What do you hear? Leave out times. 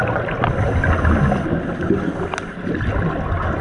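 Underwater sound of scuba divers breathing through their regulators, with exhaled bubbles gurgling past the camera.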